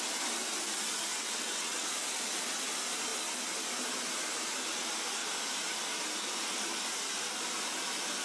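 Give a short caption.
Handheld electric hair dryer running steadily, its air blown onto the mesh of a silk-screen printing frame to dry it.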